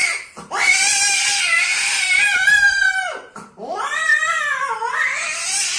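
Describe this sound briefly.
Female cat yowling loudly during mating: a low, faint yowl first.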